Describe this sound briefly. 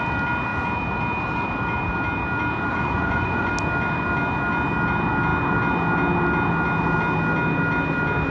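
Railroad crossing warning bell ringing steadily and without pause, with no train passing: the crossing is malfunctioning.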